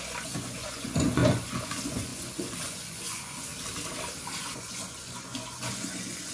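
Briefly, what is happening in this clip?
Kitchen tap running into a stainless steel sink while dishes are rinsed under it, with the clink of crockery knocking against the sink.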